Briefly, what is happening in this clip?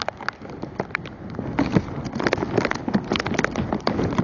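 Footballs being kicked around a training pitch.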